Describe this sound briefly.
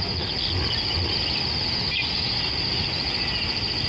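A steady high-pitched insect trill with many short bird chirps scattered through it, over a low rumble.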